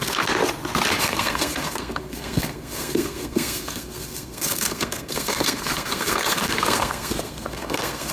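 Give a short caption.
Brown paper parcel wrapping being cut and torn open along its side.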